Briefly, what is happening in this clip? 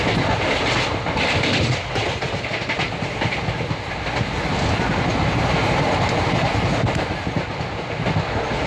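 Passenger train running at speed, heard from an open coach door: steady rumble of the wheels on the rails, with clickety-clack over the rail joints.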